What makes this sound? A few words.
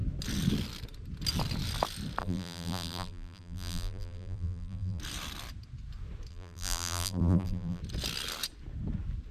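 carabiner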